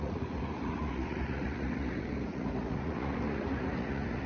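Wind buffeting the microphone in a steady low rumble, with road traffic running beneath it.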